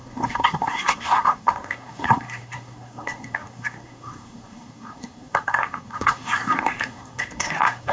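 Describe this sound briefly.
Kittens moving about and playing close to the microphone: scattered light taps, clicks and scuffs.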